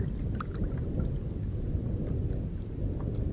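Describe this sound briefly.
Wind rumbling on the microphone, with small splashes and drips of water against a kayak scattered through.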